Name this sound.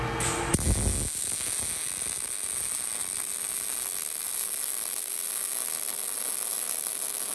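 welder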